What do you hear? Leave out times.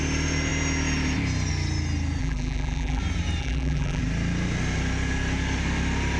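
Quad (ATV) engine running steadily under way.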